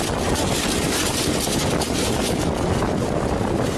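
Steady rush of aircraft engine noise and wind heard at an open jump door in flight.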